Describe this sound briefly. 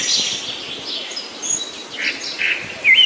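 Several small songbirds chirping and singing in high, rapid twitters and trills that overlap.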